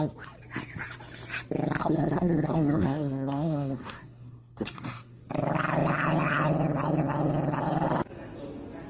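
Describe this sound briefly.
Small dog making its playful "nom nom" growling grumble in five long bouts with short pauses between them.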